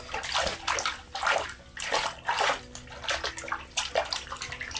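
Cutthroat trout splashing in an ice-fishing hole as it is pulled up and landed by hand: a run of irregular splashes and sloshes of water.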